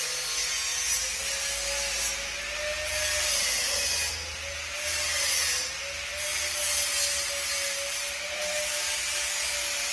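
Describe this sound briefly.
Angle grinders grinding steel, a harsh running whine whose pitch sags and recovers as the discs bite.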